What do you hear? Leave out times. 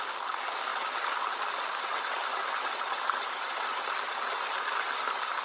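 Water in a multi-level faux-rock outdoor waterfall fountain, pouring in thin streams from its spouts and splashing into the basins below: a steady trickling and splashing.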